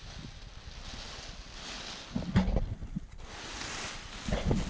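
Wind buffeting the microphone, with a strong gust about halfway through and another building near the end.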